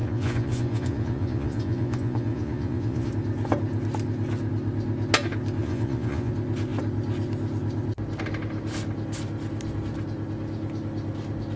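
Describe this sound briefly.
A steady low mechanical hum, as of a motor or fan running, with a few light clicks.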